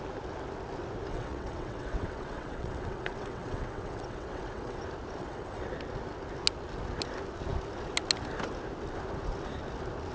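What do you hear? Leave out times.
Rad Rover electric fat-tire bike riding along a paved trail: a steady rolling noise of the tyres on asphalt with a steady hum underneath.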